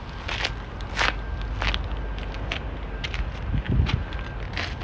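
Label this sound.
footsteps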